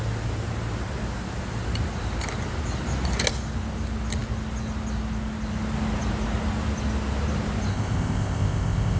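A steady low hum with a few faint clicks and ticks between about two and four and a half seconds in, the strongest cluster a little past the middle; no rifle shot.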